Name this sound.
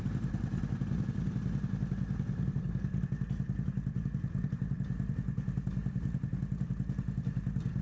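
ATV engine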